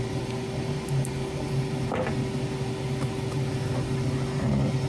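A single sharp snap about two seconds in as flush cutters clip a stubborn bit of 3D-printed support plastic from a printed part, over a steady low hum.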